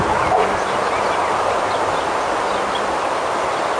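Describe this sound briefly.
A few short bird calls over a faint steady rumble from distant Boeing 737 jet engines.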